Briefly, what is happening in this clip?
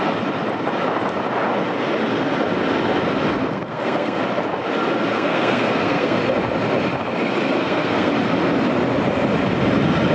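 Rake of railway passenger coaches running past close by, a loud steady rumble of wheels on rail with clattering over the rail joints.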